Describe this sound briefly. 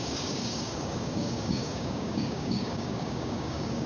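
Tokaido Shinkansen train rolling slowly in along the platform: a steady rumble of the cars with regular clacks from the wheels.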